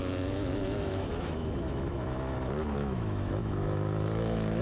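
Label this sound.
motorcycle engine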